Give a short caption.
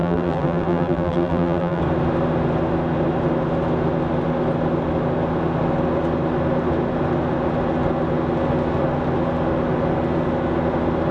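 Steady in-cabin drone of a Boeing 737-800 in flight: its CFM56 jet engines and the rush of air along the fuselage, with a low hum.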